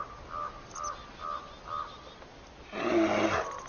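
Grizzly bear growling once, a loud brief growl about three seconds in. Before it, a run of short repeated calls comes about twice a second.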